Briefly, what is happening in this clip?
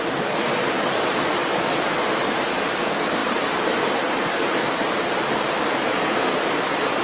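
Shallow mountain stream rushing steadily over a stony bed.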